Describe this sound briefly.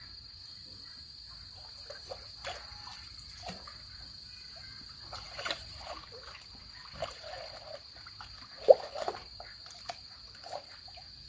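Steady high-pitched insect chirring, as of crickets.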